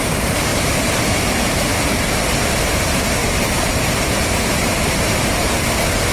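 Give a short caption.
A large waterfall in high, muddy flow crashing into a churning pool: a steady, unbroken rush of falling water.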